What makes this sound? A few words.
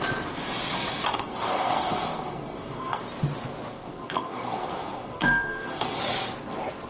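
sewing machine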